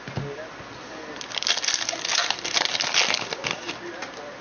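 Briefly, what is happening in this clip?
Foil wrapper of a Topps Fire trading card pack being torn open and handled.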